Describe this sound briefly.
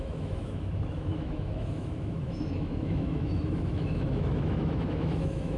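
Autorack cars of a freight train rolling past, a steady rumble of steel wheels on the rails, muffled as heard from inside a car.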